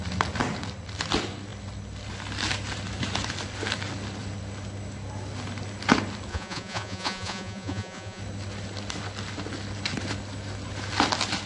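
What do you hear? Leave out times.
Plastic bubble-wrap packaging crinkling and rustling in irregular bursts as hands cut and pull it off a box.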